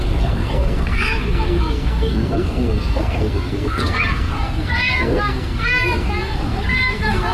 cologne, römerpark, playground
soundmap nrw: social ambiences/ listen to the people in & outdoor topographic field recordings
4 August 2009, ~16:00